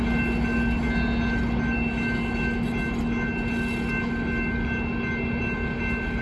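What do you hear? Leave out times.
Vintage passenger train's F-unit diesel locomotive and cars running past a grade crossing, a steady rumble with a low hum, under high steady ringing tones.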